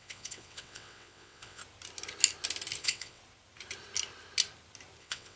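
Hobby knife blade scraping mould lines and flash off a small plastic miniature part. Faint, scratchy clicks come in short clusters, busiest around the middle and again about two-thirds of the way in, with one sharper click near the end.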